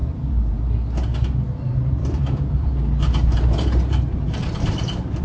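Interior of a SOR NB city bus under way: a steady low engine hum, with a run of sharp clicks and a few short high chirps from about a second in.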